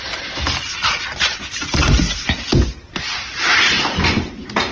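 Paper sticker book being handled and flipped open: faint rustling of the paper sheets, with a few soft taps about two and three seconds in and a short rustle of the pages past halfway.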